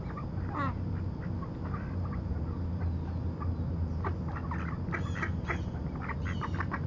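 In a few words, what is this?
duck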